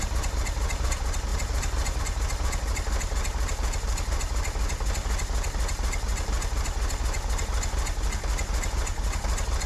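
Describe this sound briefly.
1963 Corvair air-cooled flat-six idling steadily at about 500 to 600 RPM, its idle held up by a turnbuckle on the throttle linkage while the carburettors are being resynchronised.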